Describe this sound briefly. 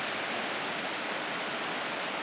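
Heavy rain pouring down in a steady, dense hiss.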